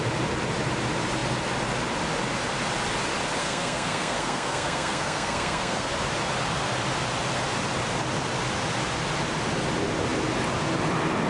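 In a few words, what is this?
jet airliner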